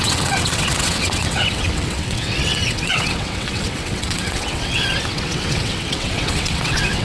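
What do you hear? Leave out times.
Mute swan cygnets peeping over and over, short high chirping calls, as the brood dabbles and feeds in the water.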